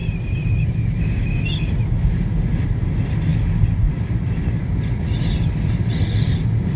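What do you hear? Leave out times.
Steady low rumble of a car driving on a snowy road, heard from inside the cabin, with faint high squeaks now and then.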